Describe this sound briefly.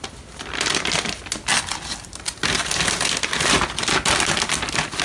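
Ziploc gallon-sized plastic freezer bag crinkling and rustling in irregular bursts as it is opened and pressed flat by hand over a wrapped sandwich to squeeze out the air.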